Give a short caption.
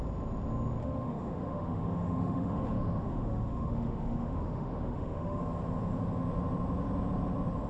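MAN NL 263 low-floor city bus driving, its six-cylinder diesel engine running steadily with a drivetrain whine that slowly climbs in pitch.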